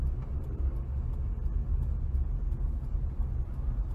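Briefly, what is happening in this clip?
Steady low rumble of road and engine noise inside moving cars, recorded by dashcams.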